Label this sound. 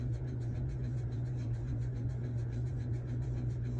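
room tone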